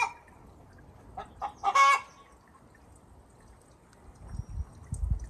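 Chicken clucking: two short pitched calls, about half a second and two seconds in, with a few faint clicks between them. A low rumble comes in near the end.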